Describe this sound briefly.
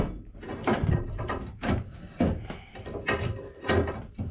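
Galvanized well pipe and a sand point being worked together by hand with pipe wrenches: irregular metallic clicks, knocks and ratcheting handling noises.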